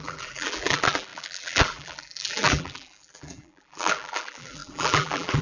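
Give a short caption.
Plastic bubble wrap crinkling and crackling as it is pulled and peeled off by hand, in irregular bursts with short pauses.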